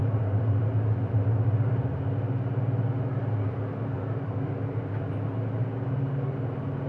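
Steady low mechanical hum over an even background noise, easing off slightly near the end.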